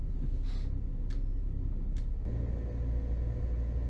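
A motor trawler's starboard engine running on its own at canal speed, a steady low drone heard from the wheelhouse. About two and a half seconds in it grows fuller and louder at the low end.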